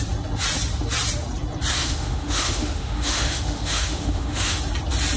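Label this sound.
broom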